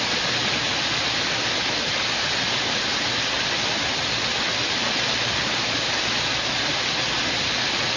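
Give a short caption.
Fountain jets splashing into a pool: a steady rush of falling water.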